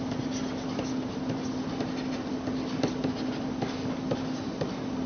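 A stylus writing on a pen tablet's screen: faint, irregular scratches and light taps as handwriting strokes are drawn, over a steady low electrical hum.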